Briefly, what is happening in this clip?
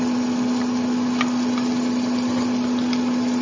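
Vegetables frying in hot oil in a pot: a steady sizzle with scattered small crackles, over a steady low hum.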